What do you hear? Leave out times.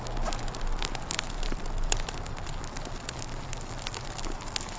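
Redwood model house burning in open flame, the wood crackling and popping.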